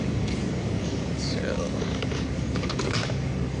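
Plastic drink bottles being handled and set into a wire shopping cart, giving a few short clicks and knocks, over a steady low hum.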